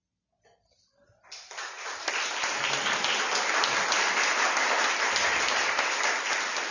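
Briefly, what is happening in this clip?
A small audience applauding.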